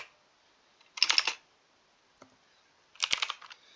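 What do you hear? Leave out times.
Typing on a mechanical keyboard: quick bursts of clicking keystrokes broken by short pauses.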